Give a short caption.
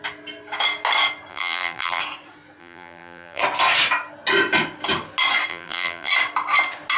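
A spoon scraping and tapping against a non-stick frying pan as minced meat is served out of it onto plates.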